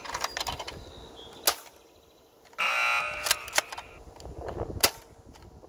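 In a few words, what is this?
toy dart blaster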